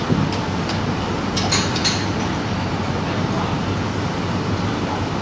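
Steady low rumble and hum of room noise, with a few faint clicks about one and a half seconds in.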